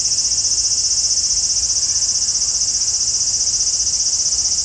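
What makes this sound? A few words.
cicada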